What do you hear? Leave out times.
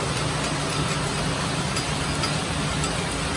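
Heavy rain pouring steadily in a monsoon downpour: a dense, even hiss with a faint low hum underneath.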